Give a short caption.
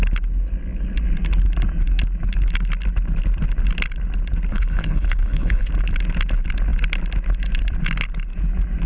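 Mountain bike riding over a stony dirt track, heard from a camera mounted on the bike: a steady loud rumble with a constant scatter of rattling clicks and knocks from the bike jolting over the gravel.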